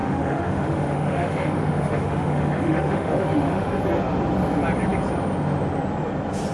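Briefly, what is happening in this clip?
Detroit Diesel Series 50 diesel engine of a 2001 Gillig Phantom transit bus running steadily under way.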